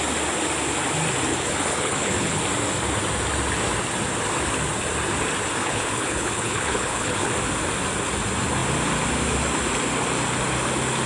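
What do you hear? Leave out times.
Steady rush of water flowing along an irrigation channel.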